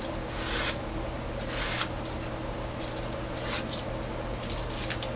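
Paper rustling and rubbing as a hand burnishes a book page pressed onto a painted plastic stencil, in several short scrapes, the two loudest about a second and one and a half seconds in, then the page being peeled off.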